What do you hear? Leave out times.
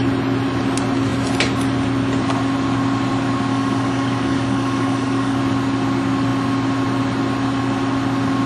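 Steady mechanical hum with constant hiss, as of running equipment.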